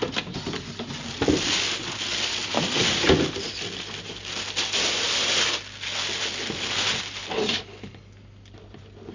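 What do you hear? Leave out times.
Unboxing noise: a cardboard box being opened and handled with knocks and scrapes.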